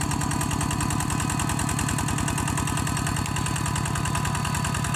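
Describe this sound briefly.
Single-cylinder diesel engine of a two-wheel walking tractor running steadily as its cage wheels churn through a muddy paddy.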